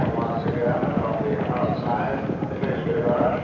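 A field of racehorses galloping on turf, a dense rapid patter of many hoofbeats, with voices faint behind.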